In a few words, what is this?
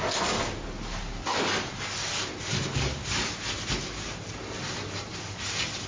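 dough scraper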